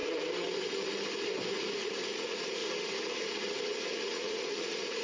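NutriBullet blender motor running at full power, blending a smoothie with ice and milk in the cup. It starts suddenly and holds one steady, loud whir.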